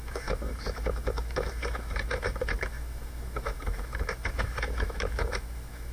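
Typing on a computer keyboard: a quick run of key clicks with a short pause about three seconds in, ending shortly before the end, over a low steady hum.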